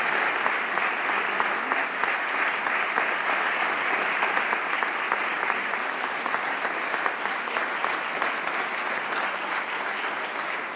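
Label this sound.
audience applause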